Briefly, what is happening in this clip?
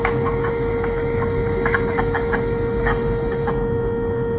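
3D-printed miniature Whelen Hornet siren sounding a steady tone during its alert cycle, while its horn head rotates. A few faint clicks sound under it.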